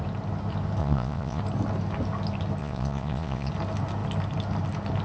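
Tomato slices frying in oil in a non-stick pan: a soft sizzle with scattered small pops and crackles over a steady low hum, and a light knock about a second in.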